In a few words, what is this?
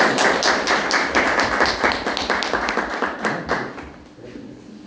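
applause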